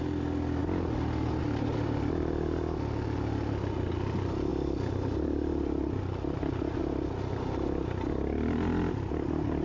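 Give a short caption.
Single-cylinder off-road engine being ridden hard on a trail, its revs rising and falling again and again as the throttle is worked.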